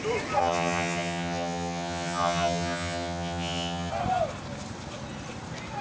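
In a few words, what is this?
voices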